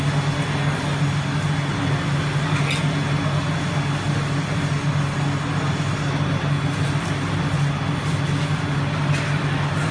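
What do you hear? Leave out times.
A steady low mechanical hum that does not change.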